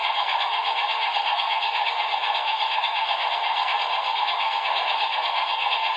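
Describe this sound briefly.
Sound decoder of a Trix Union Pacific Challenger model steam locomotive playing steam exhaust chuffs through its small speaker as the throttle is opened.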